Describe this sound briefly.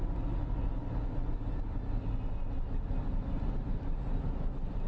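Jeep Wrangler Unlimited driving on a paved road, heard from inside the cab: a loud, steady rumble of engine and tyres.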